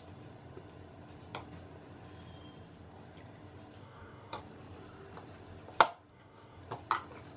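Hands mixing flour, ghee and a little water into a crumbly dough in a ceramic bowl, with soft squishing. A few sharp knocks come on the bowl: the loudest about six seconds in, and two more about a second later.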